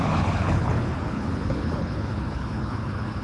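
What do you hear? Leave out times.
Road traffic ambience.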